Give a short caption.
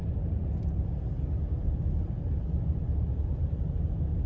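A car driving along a paved road, heard as a steady low rumble of tyres and engine.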